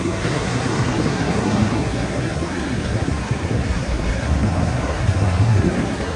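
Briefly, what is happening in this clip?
Ocean surf breaking and washing up a sandy beach, a steady rushing wash, with wind buffeting the microphone in a low rumble.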